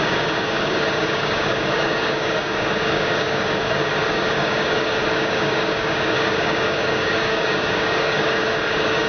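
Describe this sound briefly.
Metal lathe running steadily, its motor and gearing giving an even hum with a few held tones.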